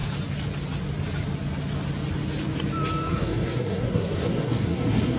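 A steady engine hum, growing a little louder near the end, with a short whistled note about three seconds in.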